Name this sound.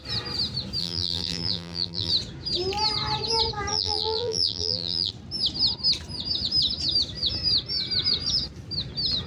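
chick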